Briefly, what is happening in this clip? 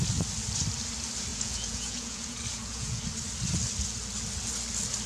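A dog digging and nosing at a hole in dry grass: irregular scratchy crackles of paws in dirt and rustling dry stalks.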